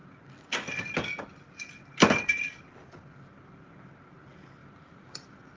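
Aerosol spray-paint can hissing in two short bursts of about a second each, the second starting sharply, followed by quiet and a few light clicks and taps near the end as the cans and lids used as masks are lifted off the painting.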